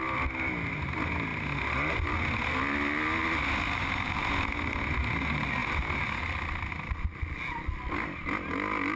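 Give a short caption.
Motocross bike engine under race throttle from an onboard camera, revving up and falling away over and over as the rider shifts gears. The throttle is shut briefly a few times. Wind and rushing noise on the microphone run underneath.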